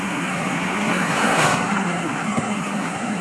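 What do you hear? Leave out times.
Steady engine and road noise of a moving car, heard from inside the cabin.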